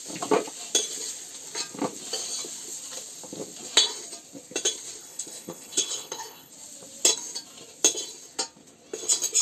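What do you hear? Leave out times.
A steel ladle scraping and knocking irregularly against a steel karahi and bowl as fried potato and cauliflower pieces are scooped out, with hot oil sizzling underneath.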